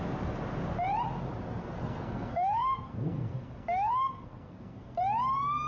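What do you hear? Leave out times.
Emergency vehicle siren wailing in long sweeps that rise quickly and sink slowly.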